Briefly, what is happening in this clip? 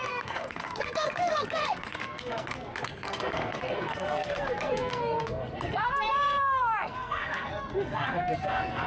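Children's and adults' voices calling and shouting over one another around a youth baseball field.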